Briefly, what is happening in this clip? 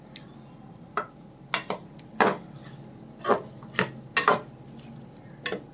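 Steel spatula stirring a thick chicken-and-taro curry in a metal pot, clacking and scraping against the pot at irregular moments, about fifteen times, over a faint steady hum.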